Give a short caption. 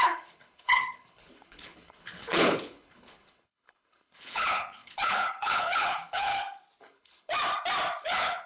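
Long-haired dachshund barking harshly and repeatedly in excitement at balloons, short sharp barks in quick runs.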